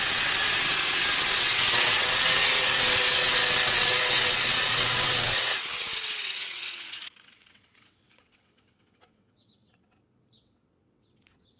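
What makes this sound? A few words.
angle grinder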